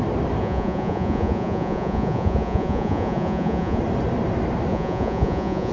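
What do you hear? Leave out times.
Steady in-cab drone of a Mercedes-Benz truck cruising at about 90 km/h on a wet motorway: engine and tyres on wet road.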